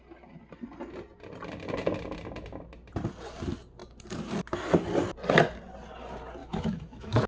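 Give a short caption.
Unpacking by hand: crinkling plastic wrapping, tearing and cardboard box flaps being handled, with light knocks of plastic parts.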